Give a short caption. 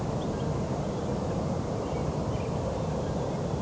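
Steady low outdoor rumble, with faint short bird chirps scattered through it.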